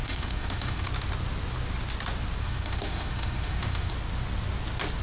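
Scattered light clicks and taps as a laptop's LCD panel and plastic screen lid are handled, about half a dozen of them, over a steady background hum.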